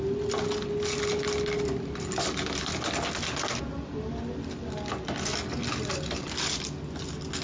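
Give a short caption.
Wooden-handled makeup brushes and a toothbrush clattering against the rim and sides of a clear plastic tub as they are dropped in and worked around in water: a run of irregular clicks and taps.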